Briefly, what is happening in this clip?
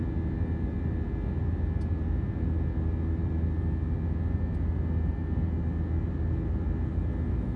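Jet airliner cabin noise in the climb.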